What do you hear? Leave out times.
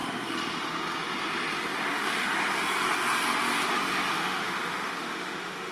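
A vehicle passing by.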